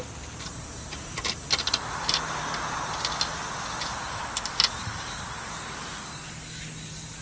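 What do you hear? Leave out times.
Hard-boiled egg being tapped on a hard surface to crack its shell: a quick run of about seven sharp taps.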